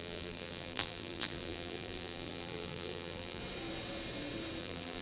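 Cincinnati-Milacron Arrow 750 CNC vertical machining center moving its axes: a quiet, steady hum of the table traversing, with a faint whine that shifts in pitch. Three sharp clicks come in the first second and a half.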